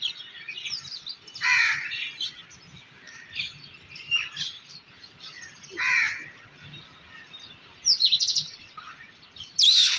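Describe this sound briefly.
Birds chirping at irregular intervals.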